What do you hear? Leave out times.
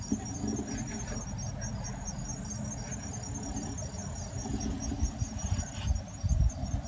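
Crickets chirping: a steady, high, rapidly pulsed trill, over a low rumble with a few soft knocks on the microphone.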